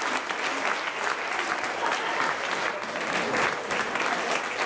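Audience clapping steadily, a dense crackle of many hands.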